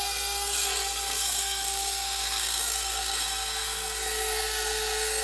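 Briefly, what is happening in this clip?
Porter-Cable bench grinder wheel grinding the edge of a dull steel lawn mower blade: a harsh, continuous grinding.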